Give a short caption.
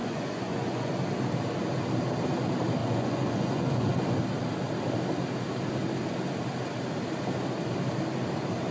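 Steady rumbling noise of a car driving, heard from inside the cabin.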